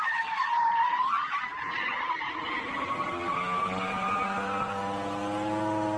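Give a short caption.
Honda NSX sliding sideways.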